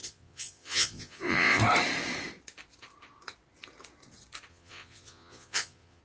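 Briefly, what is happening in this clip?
Pliers gripping and prying at a hair dryer's tough plastic housing.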